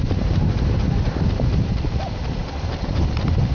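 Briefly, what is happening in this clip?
Footsteps of a walker on a dry grassy meadow track, a steady rhythm of soft steps, with wind rumbling on the microphone.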